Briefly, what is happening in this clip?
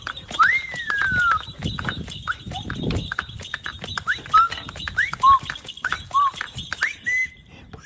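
Bird-like whistled chirps with quick rising glides.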